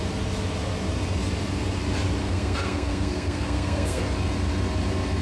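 Steady low mechanical hum of restaurant kitchen machinery, with a few faint clicks.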